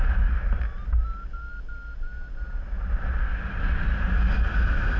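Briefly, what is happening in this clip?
Airflow buffeting the microphone during a paraglider flight.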